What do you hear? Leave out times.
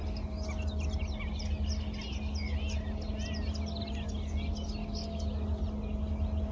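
Outdoor ambience: birds chirping and calling on and off throughout, over a steady low rumble and a faint steady hum.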